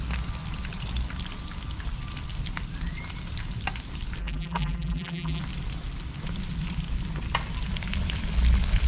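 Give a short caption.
Pieces of seasoned snapper frying in a wok of hot oil, with a steady sizzle and crackle and many small spattering pops. A few sharp clinks come from the metal slotted spoon as more fish is added, over a low steady rumble.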